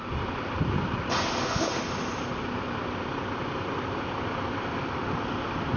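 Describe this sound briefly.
Emergency vehicles passing with sirens.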